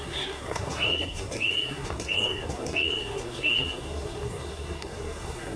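A small songbird calling: five similar short chirps in a row, each rising then levelling off, about two-thirds of a second apart. Under the calls are a faint steady hum and the low rumble of open air.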